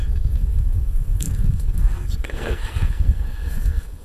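Wind buffeting an outdoor microphone: a loud, uneven low rumble with no clear rhythm.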